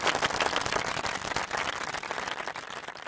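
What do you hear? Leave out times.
Audience applauding.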